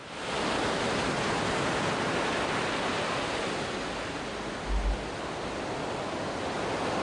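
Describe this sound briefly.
Ocean surf.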